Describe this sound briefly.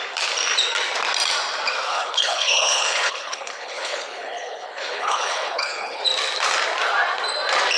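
Badminton doubles rally.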